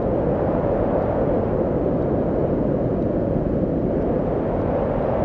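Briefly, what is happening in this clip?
A quiet, steady low rumbling noise.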